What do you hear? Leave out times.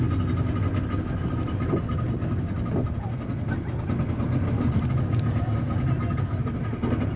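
A boat's engine running steadily: a low drone with a thin, constant whine above it.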